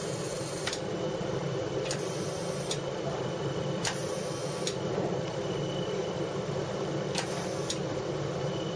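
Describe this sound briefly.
CO2 fractional laser machine running with a steady fan-like hum.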